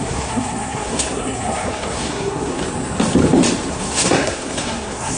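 Benchtop TTR ribbon slitter rewinder running, its motor and rollers giving a steady hum with a thin high whine as the ribbon winds. A few louder knocks come in a short cluster past the middle, and another about a second later.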